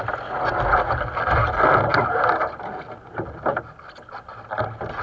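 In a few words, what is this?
boat hull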